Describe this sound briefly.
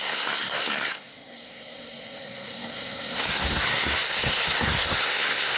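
Rotary hammer drill with a carbide masonry bit boring into concrete through a Bosch HDC200 dust-extraction attachment, running steadily with a high whine.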